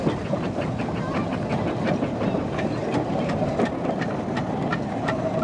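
Narrow-gauge steam locomotive hauling carriages past at low speed: a steady running noise with a quick, regular ticking, about three to four ticks a second.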